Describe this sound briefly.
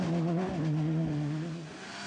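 Rally cars passing one after another on a gravel stage, their engines revving hard, rising and falling in pitch through gear changes and lifts. The sound drops away briefly between cars.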